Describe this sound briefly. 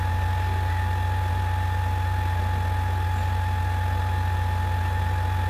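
Steady low machine hum with a thin steady whine above it, broken only by a few faint clicks.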